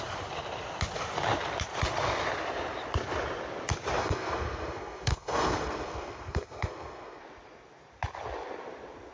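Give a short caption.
Shotguns firing on a driven shoot.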